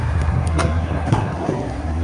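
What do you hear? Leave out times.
Steady low hum of vehicles.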